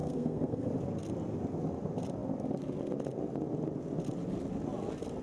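Distant Antares 230+ first stage, its two RD-181 engines heard as a deep, steady rocket rumble during ascent.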